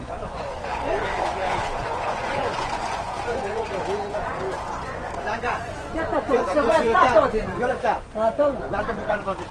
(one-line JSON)
{"title": "Par. Klimatos, Chania, Greece - local marketplace", "date": "2017-09-27 10:57:00", "description": "binaural recording - local marketplace, opens every day on a different street. vendors are pretty vocal about their merchandise. (sony d50 + luhd binaurlas)", "latitude": "35.51", "longitude": "24.01", "altitude": "10", "timezone": "Europe/Athens"}